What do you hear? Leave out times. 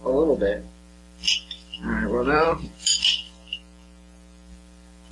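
Metal spoons clinking against cereal bowls while eating: a few sharp, separate clinks.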